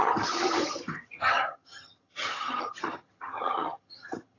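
A man breathing hard from exertion during a cardio exercise. A loud, forceful exhale at the start is followed by shorter puffs of breath about once a second.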